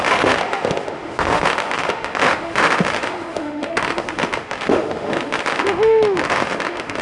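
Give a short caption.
Fireworks going off in a rapid, irregular series of bangs and crackles.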